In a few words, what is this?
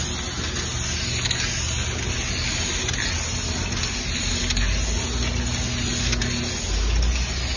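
spray can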